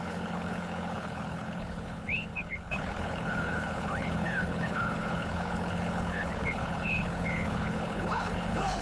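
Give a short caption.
Steady engine drone of a mini tractor pulling a tined cultivator through sand, with a few short high chirps over it.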